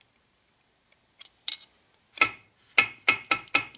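About six sharp, ringing metal-on-metal taps in the second half, coming quicker near the end, as a steel rod is worked down the countershaft bore of a Harley-Davidson four-speed transmission case. The shaft is knocking against a thrust washer that is still overhanging and blocking it.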